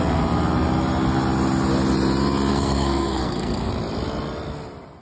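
Small two-stroke Puch Maxi moped engines running as a line of mopeds rides past one after another, their pitch shifting as each goes by. The sound fades out near the end.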